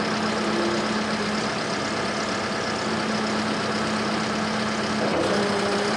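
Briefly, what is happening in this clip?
Case 580N backhoe loader's diesel engine idling steadily.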